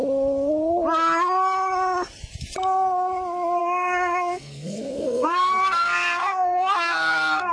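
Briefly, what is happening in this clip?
Domestic cats caterwauling: four long, drawn-out, wavering yowls with short breaks between them, the warning yowl of cats squaring off over territory.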